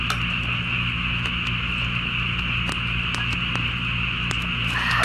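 A steady, high-pitched chorus of frogs, with scattered sharp crackles from the campfire.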